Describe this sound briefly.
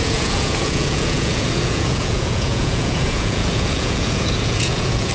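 Steady road traffic noise, mostly motorbikes and cars running past as a continuous low rumble, with a few faint short clicks.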